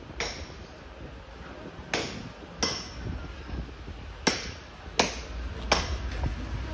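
Seven sharp knocks, mostly in pairs with short pauses between them, over a steady low street rumble.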